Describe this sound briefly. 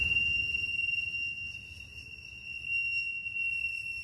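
Steel wheel flanges squealing against the rail as a double-stack intermodal freight train rounds a tight curve: several steady high-pitched squeals that shift and overlap.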